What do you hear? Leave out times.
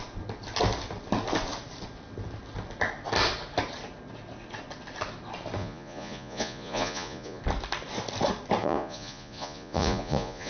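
Trading cards and foil card packs being handled on a tabletop: irregular taps and knocks as card stacks are set down and squared, with rustling between them.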